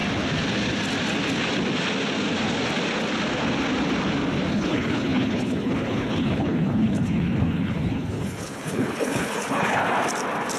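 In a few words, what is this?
jet engine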